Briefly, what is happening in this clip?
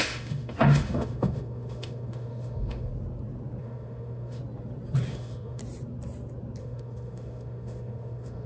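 Tarot cards being shuffled and handled.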